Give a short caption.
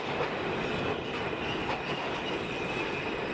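New York City Subway train running through an underground station: a steady rumble of wheels on the rails with rapid clicks over the rail joints.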